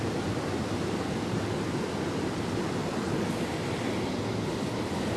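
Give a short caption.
Water rushing steadily over a small waterfall cascade on a creek.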